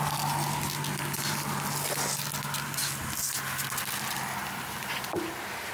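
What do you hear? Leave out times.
Salt sprinkled by hand over raw eel pieces in a plastic bowl, the grains pattering as scattered light ticks over a low steady hum.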